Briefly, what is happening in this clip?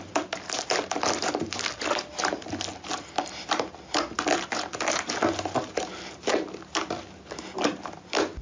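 Hands squishing, poking and stretching slime, making a dense run of small sticky clicks and crackles.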